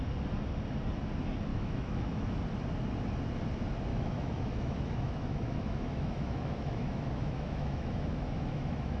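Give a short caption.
Low, steady rumble of the Great Lakes freighter Arthur M. Anderson's engine and propeller wash as the ship passes close and heads out of the canal.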